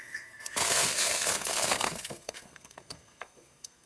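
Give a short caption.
Rustling, crinkling and knocking of frozen fish packages wrapped in freezer paper as they are handled.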